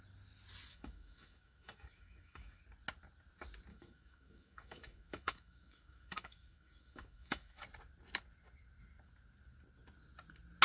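Plastic steering-wheel trim cover being pried off: a string of small irregular clicks and ticks, with one sharp snap near the end.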